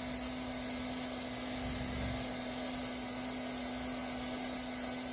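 Steady whirring hiss of a blower motor running, with a low steady hum beneath it. The sound drops out abruptly near the end, then fades back in.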